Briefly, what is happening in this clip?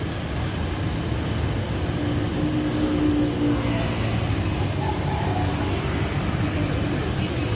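Busy street traffic noise: motorcycle and vehicle engines moving along the road.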